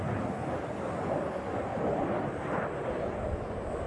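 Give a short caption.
Jet noise from an F-22 Raptor's twin Pratt & Whitney F119 afterburning turbofans during a low display manoeuvre: a loud, steady rush with most of its weight in the low and middle range, swelling slightly and easing off without any distinct breaks.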